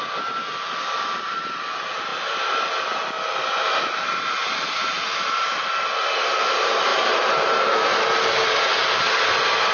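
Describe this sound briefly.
Turbine whine from an Airbus A320neo on the stand.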